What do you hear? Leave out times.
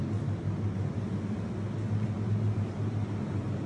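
Cool-room refrigeration unit running, its evaporator fans giving a steady low hum.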